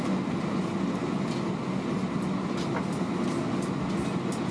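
Airbus A320 cabin noise while taxiing: the engines running at idle as a steady hum with a couple of steady low tones, and a few faint ticks from the cabin.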